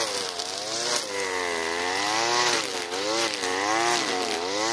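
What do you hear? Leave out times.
Alpina Star 55DP two-stroke petrol brushcutter running at working speed, its 3 mm square nylon line cutting tall grass and weeds.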